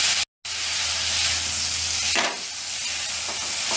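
Vegetables sizzling as they stir-fry in a non-stick wok, with a spatula scraping and knocking against the pan twice, about two and a half seconds in and again near the end. The sound cuts out for a moment about half a second in.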